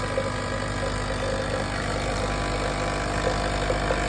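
Nescafé Dolce Gusto capsule coffee machine's pump buzzing steadily as it dispenses coffee into a mug.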